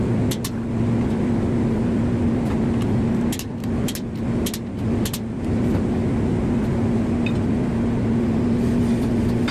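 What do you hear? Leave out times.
Steady hum of running machinery with one strong, even tone.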